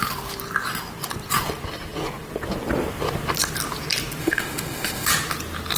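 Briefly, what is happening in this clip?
A person bites into a crisp round matcha biscuit close to the microphone.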